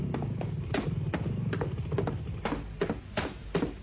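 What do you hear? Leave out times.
Footsteps on a hard floor.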